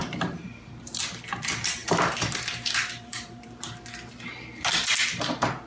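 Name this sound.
packing tape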